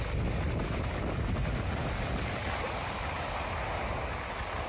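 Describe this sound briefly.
Small waves washing onto a sandy beach, with wind gusting on the microphone in low rumbles.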